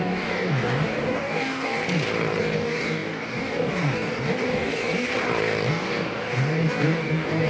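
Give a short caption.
Several vehicle engines running and revving together in a well-of-death show, their pitch rising and falling continuously as they circle the wall.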